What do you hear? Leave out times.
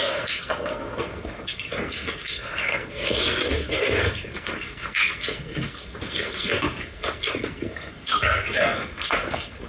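Two people eating rice cake soup: soft slurps of broth and chewing, with small clicks of spoons against bowls.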